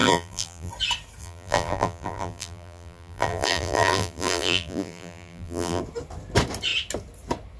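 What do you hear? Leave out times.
Metal camping cook-set pots, lids and cutlery being handled and nested together, giving irregular clinks and knocks of metal on metal.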